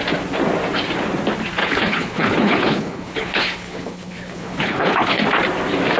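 Irregular knocks, scrapes and clatters of a room being searched, with drawers, doors and objects being moved, over a faint steady hum.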